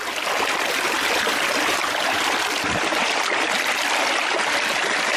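Shallow, fast-running stream rushing and splashing around a person's legs and sandalled feet as they wade through it, a continuous rush with many small splashes.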